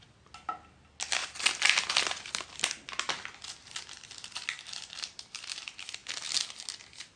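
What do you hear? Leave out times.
Crinkly plastic blind-box packaging being crumpled and torn open by hand. It comes in scattered bursts.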